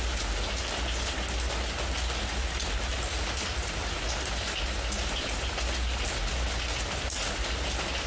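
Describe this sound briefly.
Spring rain falling steadily on a preservative-treated wooden deck, with many separate sharper drop taps and a low rumble underneath.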